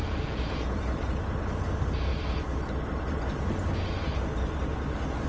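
A boat's engine running steadily at low revs, a continuous low rumble, with wind and sea noise on top.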